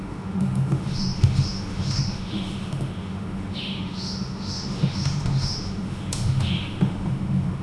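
A bird chirping faintly in quick runs of short chirps, about two to three a second with pauses between the runs, over a low steady hum; a click sounds once or twice.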